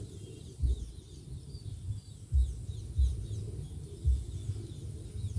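Small birds chirping over a steady high-pitched whine, with several dull low thumps on the microphone at uneven intervals of about a second.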